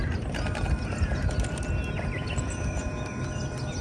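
Small RC scale crawler (RC4WD Trail Finder 2 SWB) inching up a rock slab, with a faint steady electric motor whine and a few clicks of tyres and chassis on rock. Birds chirp throughout over a low rumble of wind on the microphone.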